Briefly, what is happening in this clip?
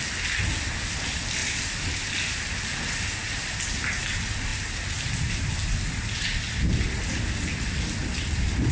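Heavy thunderstorm rain pouring steadily onto a pool and paver patio.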